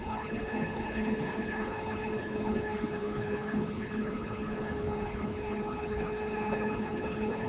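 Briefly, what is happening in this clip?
Electric motor and propeller of a ZOHD Talon GT Rebel FPV plane whining steadily at throttle, heard from the onboard camera over a rush of wind.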